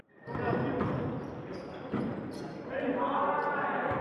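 Basketball game sounds on an indoor court: a basketball bouncing amid players' voices, with an abrupt cut near the start.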